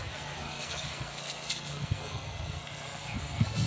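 High-pressure pole spray lance hissing steadily as it sprays a mist of pesticide and fertiliser into a durian tree's canopy, over a steady low hum of the spray pump's motor.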